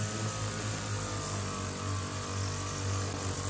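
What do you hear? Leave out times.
String trimmer running steadily at speed while edging grass along a concrete sidewalk.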